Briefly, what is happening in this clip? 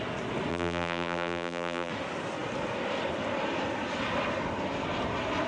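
Jet engines of a twin-engine narrow-body airliner flying low overhead.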